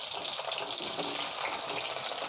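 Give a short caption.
Sliced onions just added to hot mustard oil in a kadhai, frying with a steady, dense sizzle that eases slightly.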